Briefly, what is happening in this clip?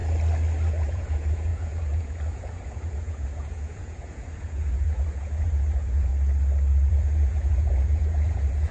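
Shallow stream flowing over a riffle: a steady rush and ripple of running water.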